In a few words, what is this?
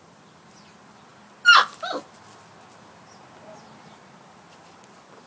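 puppy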